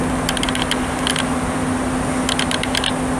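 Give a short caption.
Slow-moving electric locomotive-hauled passenger train, a Class 90 with coaches.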